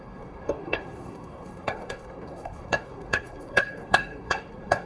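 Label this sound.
wooden spoon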